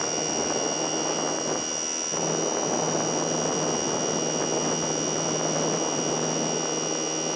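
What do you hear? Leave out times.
HobbyZone Super Cub radio-controlled plane's electric motor and propeller, heard from the camera on board. The whine rises steeply as the throttle opens for takeoff.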